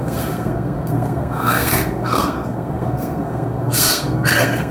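A few short breaths and sniffs close to the microphone, about four of them, over a steady low hum.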